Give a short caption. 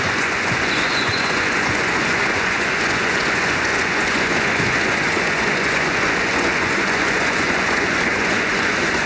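Audience applauding steadily to welcome guests.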